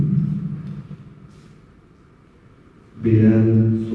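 A voice reading a name aloud into a microphone trails off in the first second. After a pause of about two seconds, a man's voice begins reading the next name.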